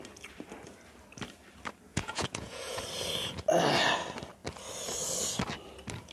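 Close-up eating sounds: a man chewing a mouthful of rice and curry, with wet mouth clicks and smacks, while his fingers mix rice on a steel plate. A louder breathy, wet burst comes a little under four seconds in.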